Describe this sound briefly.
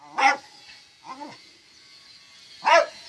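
Jack Russell terrier barking: about ten short barks, mostly in pairs.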